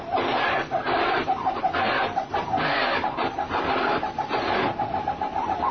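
Captive snowcock calling: a fast, steady run of clucking notes, with harsher notes breaking in about once a second.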